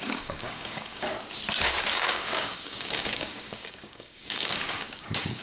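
Tortilla chips being crunched and chewed close to the microphone: a run of crisp crackles and crunches, with a short lull about four seconds in.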